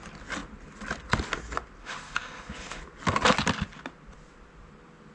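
A paperboard snack box handled and turned over in the hands, its cardboard rustling and clicking in irregular bursts, loudest about three seconds in.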